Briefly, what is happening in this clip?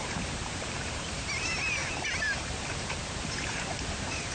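A flock of gulls calling overhead.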